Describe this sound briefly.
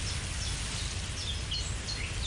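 Outdoor background with a steady low rumble and a bird chirping repeatedly in quick bouts of short high calls.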